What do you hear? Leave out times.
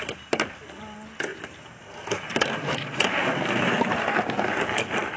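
A fingerboard clicking and clacking against a tabletop and its small obstacles in quick irregular taps, with children's voices in the background.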